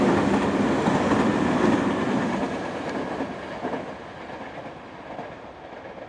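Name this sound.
train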